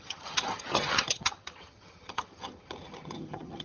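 Sharp metallic clicks and clinks of locking pliers (vise grips) being clamped and worked against the transfer case shift linkage, pressing a rubber bushing into place. The clicks come thick and fast about a second in, then scattered.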